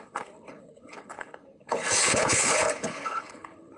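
Recoil starter cord on a Goldoni two-wheel tractor's engine pulled once about two seconds in: the engine turns over for about a second and does not catch. Small clicks and knocks of the starter being handled before and after.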